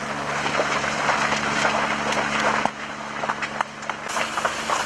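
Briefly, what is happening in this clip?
Fire engine running steadily with a low hum, under a loud rushing hiss from tall brush burning close by. The sound changes abruptly several times.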